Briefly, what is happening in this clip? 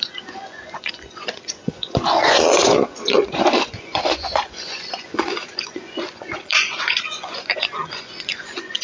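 Close-up mouth sounds of a person biting and chewing dahi golgappa, crisp puri shells filled and smothered in curd, with many small wet clicks and smacks.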